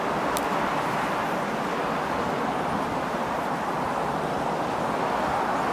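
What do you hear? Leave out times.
Steady rush-hour road traffic on a multi-lane highway: a constant wash of many cars' engines and tyres. A few faint ticks sound now and then.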